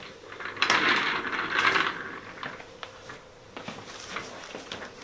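Rustling and handling noise as a patient's head is taken up on a paper-covered chiropractic headrest: a loud rustle lasting about a second, starting about a second in, then a few light knocks and shuffles.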